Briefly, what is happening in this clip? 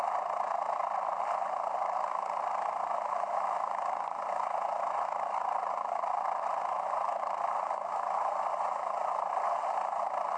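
An engine running steadily: an even, unchanging noise.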